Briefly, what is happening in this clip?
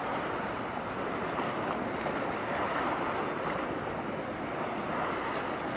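Steady wash of sea water with wind on the microphone.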